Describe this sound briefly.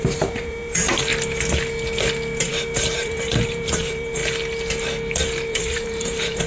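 Squid rings being tossed and mixed by hand with salt in a stainless steel colander.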